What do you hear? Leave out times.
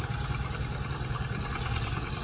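Old tractor's engine running steadily with a low note as the tractor crawls forward through a pile of loose dirt.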